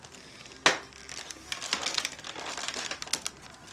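Handling noise: one sharp click about a second in, then an irregular run of small clicks and rustling.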